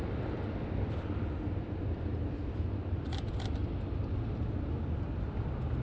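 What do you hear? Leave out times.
City street traffic: a steady low rumble of vehicles.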